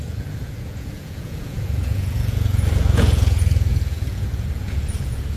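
A motor vehicle passing by: a low rumble that swells about two seconds in, peaks near the middle and then fades.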